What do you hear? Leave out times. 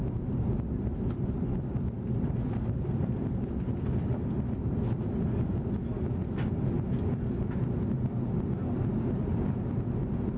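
Jet airliner in flight heard from inside the cabin: a steady, loud rumble of engine and airflow noise.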